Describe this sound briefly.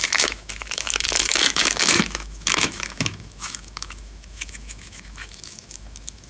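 Hands working foam-bead craft pieces, piped clay and slime in a glass tray: crackling, crinkly tearing and sticky clicks in scattered bursts.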